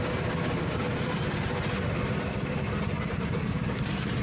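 Steady low engine rumble, like a motor vehicle idling close by, with a faint steady hum above it. A couple of sharp clicks come near the end.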